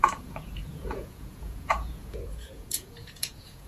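Sharp plastic clicks and taps from handling a ring light and its stand mount, about five separate clicks spread over a few seconds.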